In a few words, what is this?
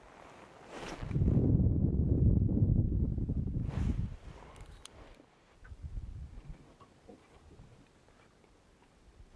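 wind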